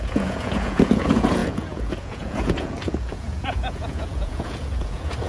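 Jeep Wrangler Rubicon crawling slowly over rocks, its engine rumbling low under knocks and scrapes of the tyres and underbody on rock, the sharpest knock about half a second in. Wind rumbles on the microphone.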